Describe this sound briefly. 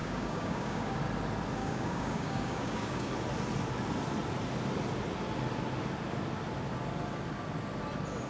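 Steady outdoor background noise with a low rumble, like distant road traffic.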